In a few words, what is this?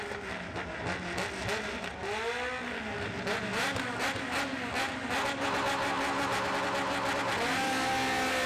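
race car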